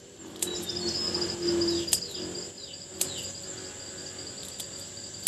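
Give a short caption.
Water spinach picked by hand: leaves rustling and stems snapping, with several sharp clicks. Birds and insects call in the background.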